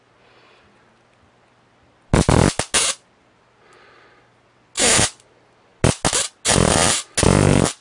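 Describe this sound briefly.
A 1000 kV high-voltage inverter arcing into a pad of steel wool in loud bursts as it is switched on and off.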